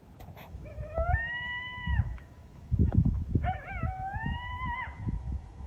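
Coyote howling twice, each call rising in pitch and then held for about a second before breaking off; the second begins with a wavering, yipping onset. Low thumps and rumble sit underneath.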